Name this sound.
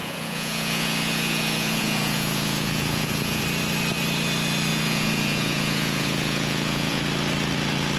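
sawmill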